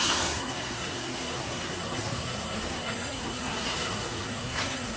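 Steady drone of heavy diesel track machinery: a wheeled excavator swinging its bucket beside a rail tamping machine. A brief high squeal comes just after the start, and short hisses come near the end.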